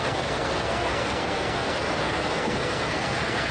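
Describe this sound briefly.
Brown floodwater rushing and churning over a paved road in a steady, unbroken wash of flowing-water noise.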